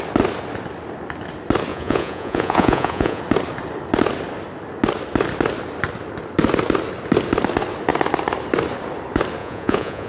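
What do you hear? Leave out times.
Fireworks going off in a rapid, continuous string of bangs and crackles.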